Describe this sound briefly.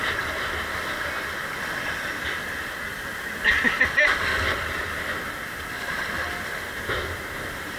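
Fast-flowing river water rushing through a weir rapid, heard from a kayak, with paddle strokes splashing.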